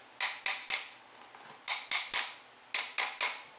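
Hammer tapping an aluminum seal alignment tool to drive a new rear main seal into the rear cover of a 5.3 Chevrolet Vortec engine. About ten sharp metallic taps in quick groups of two or three, each ringing briefly.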